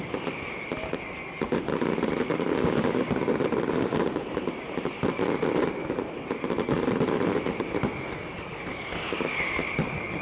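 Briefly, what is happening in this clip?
Large aerial fireworks display: a dense, unbroken barrage of shells bursting overhead, rapid overlapping bangs and crackle.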